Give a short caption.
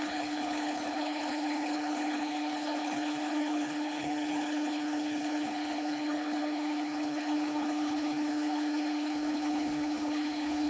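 CNC router spindle running steadily with a constant whine while a V-bit engraves an HDF/MDF board.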